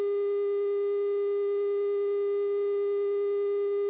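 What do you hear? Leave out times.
Television station's 420 Hz test tone sounding with the color bars after sign-off: one steady, unbroken pure tone with faint overtones above it. It marks the station as off the air and serves as the audio reference level.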